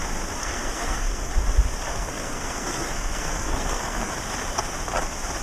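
Skis sliding and scraping over packed snow, a steady hiss with a few faint ticks, with wind buffeting the microphone as a gusty low rumble.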